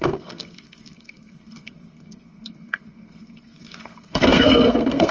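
Dishes being washed by hand in a kitchen sink: a few faint clinks, then water splashing from the tap onto the dishes for about a second near the end.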